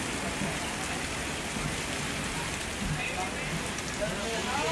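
Heavy rain pouring steadily onto wet tarmac: a dense, even hiss.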